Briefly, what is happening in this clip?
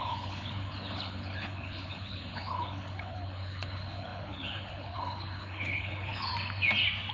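Birds calling and chirping.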